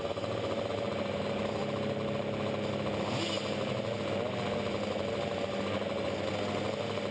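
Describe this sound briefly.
125cc two-stroke shifter kart engines running on the starting grid.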